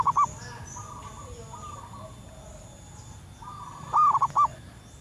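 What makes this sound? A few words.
zebra dove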